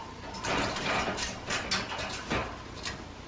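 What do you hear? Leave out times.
Scattered, irregular taps, clicks and light rattles with a few short rustles: pet crows and a magpie hopping, pecking and landing on a wire cage and wooden perches.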